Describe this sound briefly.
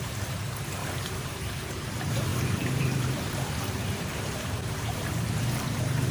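A small, murky stream flowing steadily.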